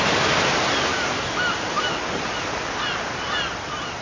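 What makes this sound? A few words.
ocean waves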